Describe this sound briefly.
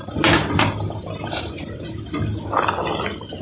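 Chicken broth with macaroni boiling in a pot: quiet bubbling with many small pops and drips. There are a few louder plops and splashes as shredded cabbage and chopped vegetables are dropped in.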